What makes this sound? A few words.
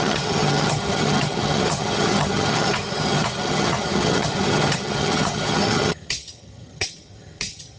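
hammer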